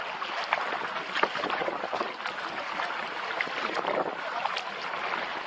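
Sea water splashing and lapping against a kayak: a steady rush full of small splashes.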